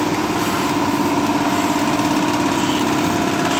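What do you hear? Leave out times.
1985 Heidelberg MOF-H sheetfed offset printing press running steadily: a continuous mechanical noise with a constant low hum, no change in speed.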